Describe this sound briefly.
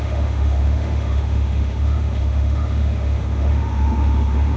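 Honda GL1500 Goldwing's flat-six engine idling steadily, a smooth low drone.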